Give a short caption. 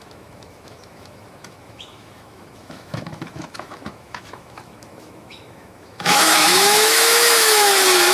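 Cordless drill boring into a plywood shield in three long runs, each starting abruptly after a few faint knocks. The motor holds a steady pitch.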